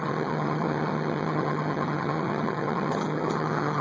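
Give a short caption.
Steady machine hum with a hiss, even throughout.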